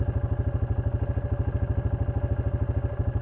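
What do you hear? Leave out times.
Four-wheeler (ATV) engine idling steadily close up.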